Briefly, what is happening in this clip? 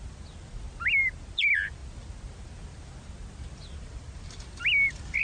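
Tropical mockingbird singing.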